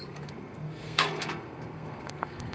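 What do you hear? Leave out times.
Street background with a low engine hum and a few sharp clicks or knocks.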